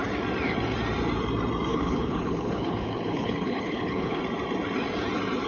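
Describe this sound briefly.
Radio-controlled hydraulic excavator running steadily, its hydraulic pump drive working as the boom and bucket dig and swing.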